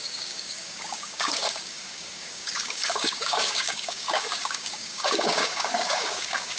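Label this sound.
footsteps in water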